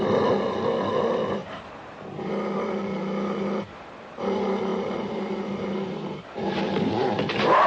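A rough collie growling in warning: four long, steady growls with short breaks between them.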